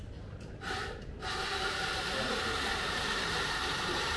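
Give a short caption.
Carimali electric coffee grinder grinding espresso beans.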